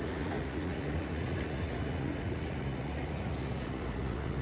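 Boeing 737 jet engines running on the airport apron: a steady, loud roar with a heavy low rumble.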